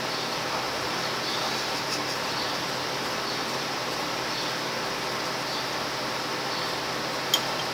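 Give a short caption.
Steady background hiss, broken by a few short sharp clicks.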